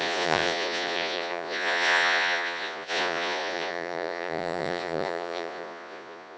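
Running water splashing steadily, typical of a shower-head hair rinse. It breaks off abruptly about two and a half seconds in, resumes at once, and fades near the end.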